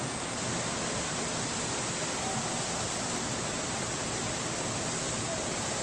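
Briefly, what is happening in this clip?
Steady, loud rush of the FlowRider surf simulator's pumped sheet of water streaming up the ride surface under a bodyboarder.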